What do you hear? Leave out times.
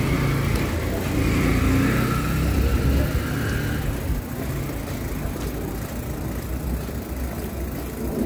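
Outdoor city street ambience with a car driving by and faint voices of people nearby.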